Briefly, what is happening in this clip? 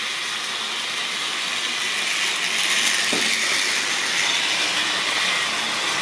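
A model railway train running on the layout's metal track, with the small electric motor and wheels making a continuous whirring rattle. It fades for a while mid-way and grows louder again as the train comes back near.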